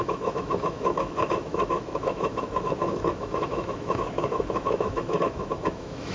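Soldering iron tip worked back and forth over flux-coated circuit board traces: a rapid scratchy rubbing with a pulsing steady tone, stopping about five and a half seconds in.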